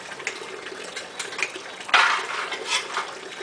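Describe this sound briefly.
Tap water running through a rubber hose into a plastic bucket of water, a steady trickle with scattered small splashes and knocks.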